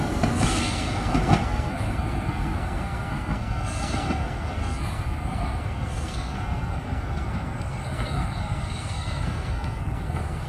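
Melbourne B2-class articulated tram rolling away along the track, a steady low rumble with a couple of sharp knocks in the first two seconds and a few faint high wheel squeals.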